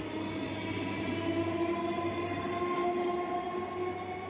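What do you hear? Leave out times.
An electric multiple-unit local train runs past and pulls away under power, its motor tones slowly rising in pitch over the rumble of wheels on rail.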